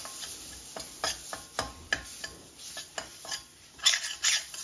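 Metal spatula scraping and clicking against a stainless steel kadai, irregular strokes, while stirring a wet spice paste into roasted gram flour. The strokes grow louder about four seconds in.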